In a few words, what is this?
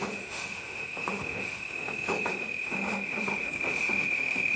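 insects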